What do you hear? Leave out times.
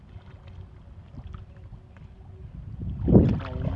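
Muddy water sloshing and splashing as a long-handled hoe is dragged through a shallow flooded ditch, with wind on the microphone.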